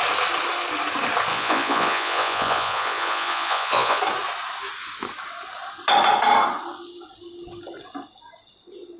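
Hot desi ghee sizzling in a kadhai as wheat flour is poured in and stirred with a spatula; the sizzle dies away over the last few seconds. A sharp utensil clink about three and a half seconds in and a louder cluster of clinks a little before seven seconds.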